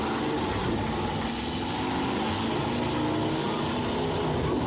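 Several demolition derby cars' engines revving hard together, the pitch rising and falling as they push and ram each other.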